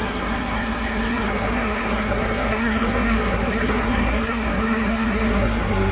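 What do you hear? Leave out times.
Heavy earthmoving machine's diesel engine running steadily, growing louder.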